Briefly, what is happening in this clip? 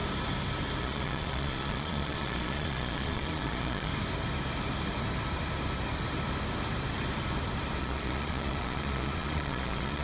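Helicopter in flight, heard from inside the cabin: a loud, steady low drone from rotors and engine with thin, steady high whining tones over it.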